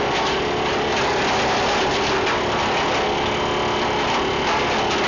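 Engine-driven wood chipper running steadily, with repeated sharp cracks as the dead branches fed into its hopper are chipped.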